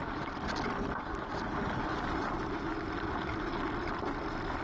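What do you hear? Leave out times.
Mountain bike rolling over a leaf-covered dirt singletrack, with the tyres' rolling noise and frequent short clicks and rattles from the bike, under wind buffeting the camera's microphone.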